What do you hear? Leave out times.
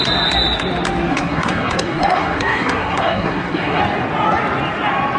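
Crowd voices and shouting in a large arena throughout.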